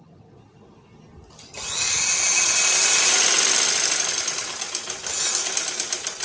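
Sewing machine stitching through fabric: it starts up about a second in, runs fast and steady, then slows so that separate stitches can be heard before it stops shortly before the end.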